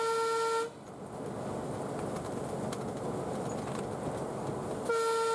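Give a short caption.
Air horn of an Alco WDM-3D diesel locomotive sounded from inside its cab in three blasts.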